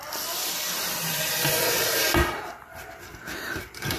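A tube being slid down over a floor lamp's pole and LED strips: a rubbing, scraping hiss for about two and a half seconds, with one sharp knock a little over two seconds in.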